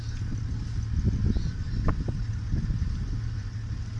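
Open safari vehicle's engine running with a steady low rumble, with a few brief sharp sounds about two seconds in.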